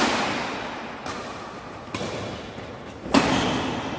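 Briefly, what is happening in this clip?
Badminton rackets striking a shuttlecock in a fast doubles rally of smashes and returns.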